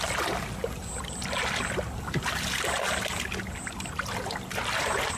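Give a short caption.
Shallow muddy water sloshing and splashing in irregular bursts as a person wades through it and gropes in the mud by hand.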